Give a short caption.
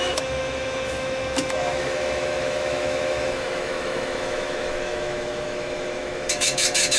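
Cylinder boring machine running on an AMC 258 straight-six's cast iron block: a steady motor hum.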